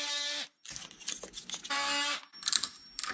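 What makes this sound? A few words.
multi-tool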